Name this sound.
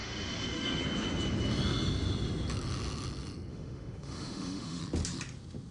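jet airliner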